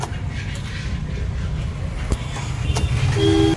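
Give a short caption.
Road traffic rumbling.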